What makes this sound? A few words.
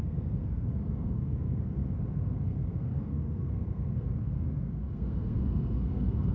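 airliner cabin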